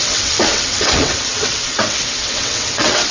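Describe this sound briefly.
Shredded potatoes sizzling in oil in a nonstick frying pan while being stirred and tossed with a wooden spatula, which knocks and scrapes against the pan at irregular intervals over a steady hiss.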